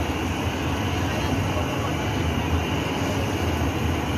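Steady roar of the gas burner under a flat-top griddle where seafood satay skewers are cooking.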